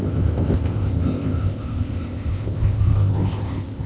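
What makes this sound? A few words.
vehicle engine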